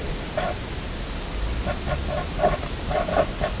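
Green Crayola felt-tip marker squeaking faintly on paper in a run of short, irregular strokes as words are written.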